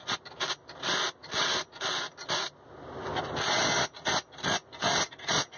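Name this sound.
impact driver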